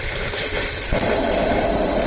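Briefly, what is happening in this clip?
Steady rushing of turbulent river water below a weir, a noisy hiss.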